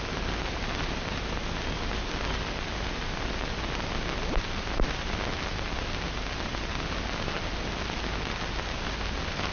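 Steady hiss of an old recording's soundtrack, with two sharp clicks close together a little over four seconds in.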